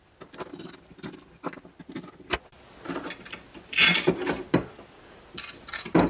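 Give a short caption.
Small metal parts handled on a workbench: scattered clicks, taps and rattles as nuts and screws are fitted into an aluminium T-slot extrusion and the toggle-clamp bar is moved about, with a few sharper metal knocks.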